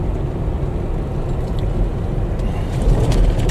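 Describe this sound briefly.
Car running along a road, heard from inside the cabin as a steady low engine and road rumble.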